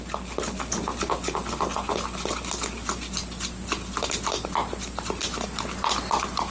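A spoon stirring glue and laundry detergent in a plastic bowl, making irregular clicks and scrapes against the bowl, with a few louder knocks near the end. The glue is being mixed with the detergent activator as slime begins to form.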